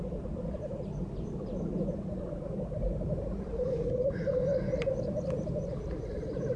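Black grouse lekking: a continuous bubbling, cooing rookoo chorus, with a short hissing call at the start and another about four seconds in. A run of faint high notes comes about halfway through.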